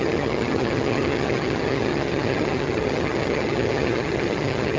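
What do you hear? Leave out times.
Diesel engine of a Hyundai crawler excavator running steadily as the machine digs and swings soil: a constant heavy engine drone with no distinct knocks or clanks.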